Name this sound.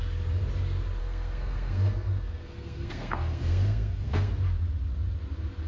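car engine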